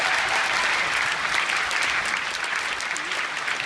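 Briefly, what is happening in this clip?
Conference audience applauding after a line of a speech.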